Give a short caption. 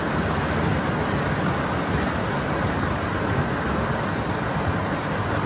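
A 5-inch gauge miniature steam train, hauled by an 0-4-0 locomotive, running steadily along the track: a continuous, even running noise that holds at one level throughout.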